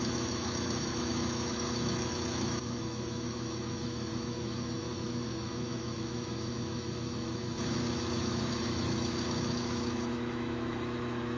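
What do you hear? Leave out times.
Milling machine running with a 3/8 in end mill cutting a V-groove into an aluminium block.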